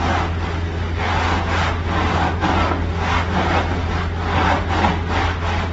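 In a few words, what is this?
rasping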